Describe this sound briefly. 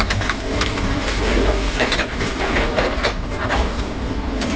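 Volvo EC140 excavator's diesel engine running steadily under load, with frequent clanks and knocks from the machine's bucket and tracks as it works through rock.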